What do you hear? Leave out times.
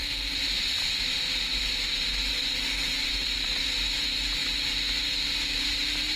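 Snowmobile engine running under way.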